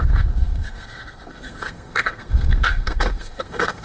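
3D-printed plastic fan-duct parts handled and fitted together: a few sharp plastic clicks and knocks in the second half, with low rumbling handling noise twice.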